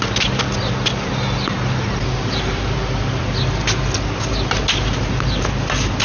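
Tennis being played on an outdoor hard court: a scatter of sharp clicks and taps from racquets striking the ball, the ball bouncing and shoes scuffing on the court, thickest in the second half. Under it runs a steady low hum.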